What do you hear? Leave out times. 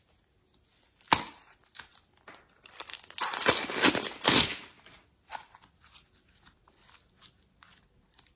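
Plastic clay piping bags crinkling as they are handled and squeezed, in two longer bursts of rustling with scattered small clicks and pops between.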